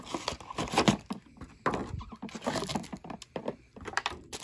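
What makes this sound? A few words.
plastic bag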